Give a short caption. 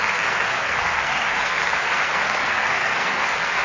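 Large audience applauding.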